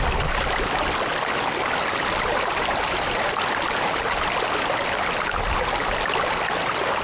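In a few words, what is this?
creek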